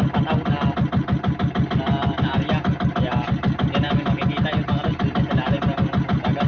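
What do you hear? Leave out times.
Engine of a small motorised fishing bangka running steadily under way, with a fast, even pulsing beat.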